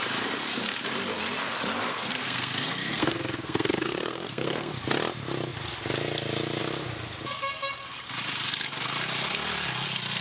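Enduro motorcycle engines revving as the riders pass one after another, the engine note rising and falling in pitch as they accelerate and back off.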